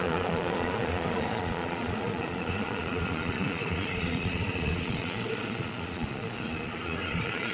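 Passenger train moving through the station: steady rumble and rail noise, with thin, high, steady squealing tones from the wheels on the rails.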